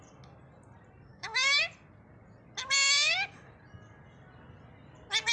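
Alexandrine parakeet giving three loud calls, each sliding upward in pitch; the middle call is the longest.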